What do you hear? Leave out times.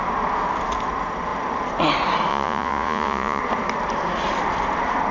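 Steady hum of road traffic.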